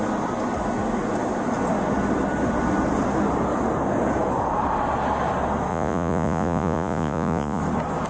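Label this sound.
traffic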